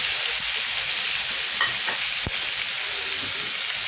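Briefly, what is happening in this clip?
Liver, onion and tomato sizzling steadily in oil on an iron tawa.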